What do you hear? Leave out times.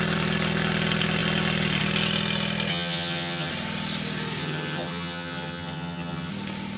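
Fiat Uno petrol engine idling just after a cold start.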